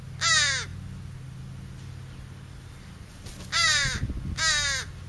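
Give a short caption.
Crows cawing.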